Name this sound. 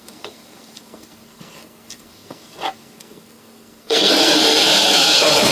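electric drill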